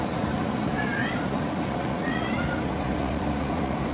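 A cat meowing faintly twice, about one second and two seconds in, over a steady background rush. Pairs of short high-pitched chirps come about two and three seconds in.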